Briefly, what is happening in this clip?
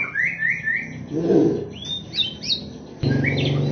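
Caged white-rumped shama singing.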